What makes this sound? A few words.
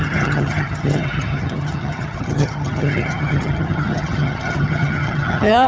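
wind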